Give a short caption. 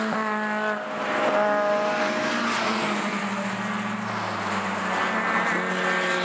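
Cars driving at speed on a race track.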